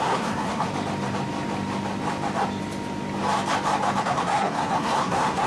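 Fingertip rubbing across a canvas in quick short strokes, smudging wet oil paint along an edge. The rubbing is faint, eases off around the middle and picks up again about three seconds in.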